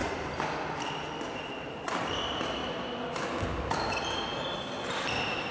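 Badminton rackets striking the shuttlecock in a fast rally, about seven sharp smacks with echo from the hall. Several hits are followed by a brief high ringing tone.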